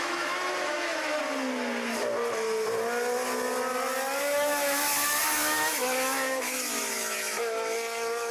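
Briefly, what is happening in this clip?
Racing car engines revving hard on a hillclimb, pitch repeatedly climbing and dropping with gear changes and corners as the cars pass one after another.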